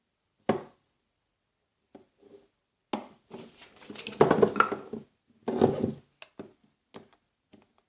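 Handling noises on a work surface: a sharp knock about half a second in, a few light taps, then a couple of seconds of rustling and clattering and a scatter of small clicks as glitter is put onto a jar.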